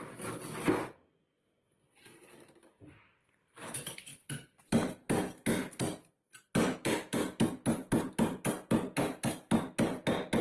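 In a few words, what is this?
spoon on frost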